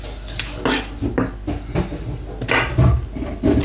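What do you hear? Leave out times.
Kitchen knife cutting peeled squash into chunks on a bamboo cutting board.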